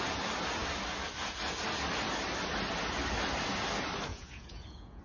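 Steady spray of water hissing against the air conditioner outdoor unit's sheet-metal panel, rinsing off foam coil cleaner; it stops about four seconds in.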